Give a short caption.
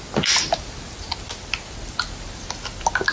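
Small plastic bottle handled.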